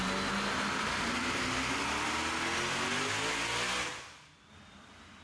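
Turbocharged, methanol-burning 380 small-block Chevy V8 on an engine dyno making a wide-open-throttle pull, rising steadily in pitch for about four seconds with a thin high whistle above the engine note. Then it drops off sharply to a much quieter run-down as the throttle closes.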